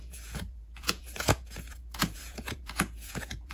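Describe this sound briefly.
Pokémon trading cards being handled one by one, slid off a freshly opened pack's stack.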